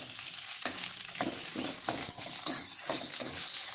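Sliced onions sizzling in hot oil in a kadhai, freshly added, with irregular scraping knocks of a spatula against the pan as they are stirred.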